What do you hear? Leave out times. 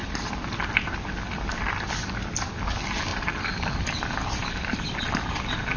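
Pot of mung beans in sweet liquid bubbling on the stove.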